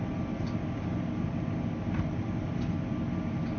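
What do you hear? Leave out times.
Cabin noise of a Boeing 777-300 heard from a window seat beside its Rolls-Royce Trent 800 turbofan while climbing after take-off: a steady deep roar with a steady engine whine on a few fixed pitches over it.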